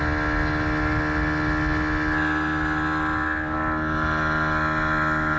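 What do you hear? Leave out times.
Motorboat engine running at speed.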